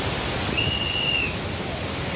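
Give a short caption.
Steady rush of flood water pouring through the barrage gates. Vehicle horns honk over it again and again.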